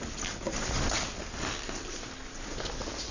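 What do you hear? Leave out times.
Thin plastic bag crinkling and rustling as it is pulled off an electric bass guitar, in several crackly sweeps.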